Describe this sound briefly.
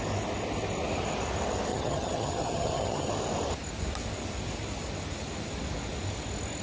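Steady outdoor rushing noise beside a river.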